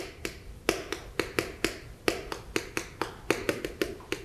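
Chalk writing on a chalkboard: a quick, irregular run of sharp taps, about four or five a second, as each stroke is put down.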